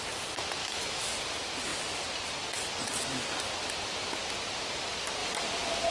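Dry twigs and bark strips being handled and laid down: a rustle at the start, then scattered sharp clicks of sticks knocking together. Near the end a brief steady tone sounds for about a second.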